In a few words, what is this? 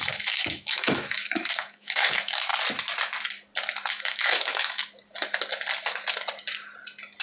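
card pack wrapper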